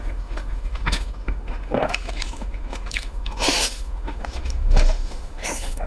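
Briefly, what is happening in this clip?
Close-miked eating: wide flat noodles slurped from chopsticks and chewed, in irregular strokes with some longer slurps, over a steady low hum.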